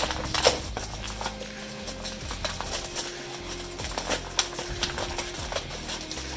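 Brown paper bag crinkling and rustling in irregular crackles as hands open it and dig out a freeze-dried treat.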